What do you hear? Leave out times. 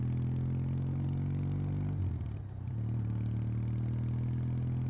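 Kawasaki W800's air-cooled parallel-twin engine through its stock exhaust, running steadily at cruise.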